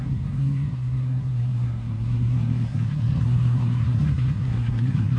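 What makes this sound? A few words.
motorcycle engine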